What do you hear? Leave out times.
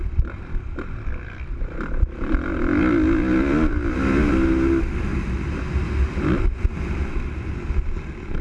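2013 Honda CRF450R single-cylinder four-stroke motocross engine under hard riding, pitch rising and falling with the throttle.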